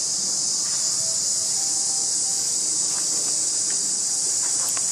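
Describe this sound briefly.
Steady high-pitched chorus of insects, unbroken throughout.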